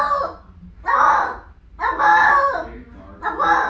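A cat meowing loudly over and over: four drawn-out calls, about one a second.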